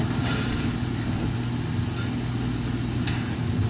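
A steady low mechanical hum with a constant pitch.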